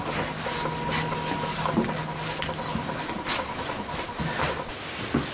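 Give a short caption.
A deck of playing cards handled on a felt close-up pad: soft taps and slides as packets are cut and squared.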